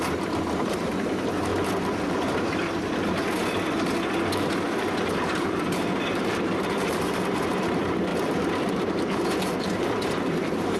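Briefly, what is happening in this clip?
Small ride-on fairground train running steadily with riders aboard: the continuous noise of its motor and wheels rolling, with a faint steady whine.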